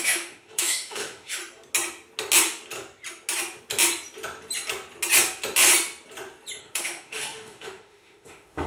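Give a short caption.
Hand-tool work on steel at a bench vise.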